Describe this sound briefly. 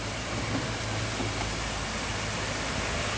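Floodwater rushing in a steady loud wash, with a vehicle engine running through it.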